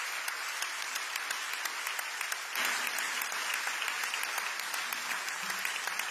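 Audience applauding, many hands clapping steadily, swelling briefly about three seconds in.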